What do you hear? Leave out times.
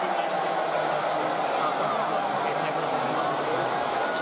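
A man's voice over a stadium public-address system, echoing.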